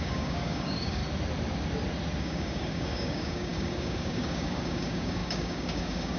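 Steady low rumbling background noise of a busy griddle stall, with a few faint light clicks of metal tongs about five and a half seconds in.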